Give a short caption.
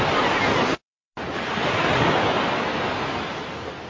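Ocean surf, a steady rush of waves washing and breaking on a beach.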